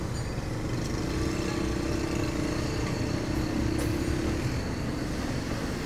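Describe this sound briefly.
Busy street traffic of motorcycles, auto-rickshaws and cars running steadily, a continuous low engine drone.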